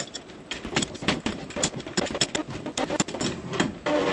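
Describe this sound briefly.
Wrenches clicking and knocking against the brass flare nuts and fittings as a mini-split refrigerant line set is tightened onto the indoor head.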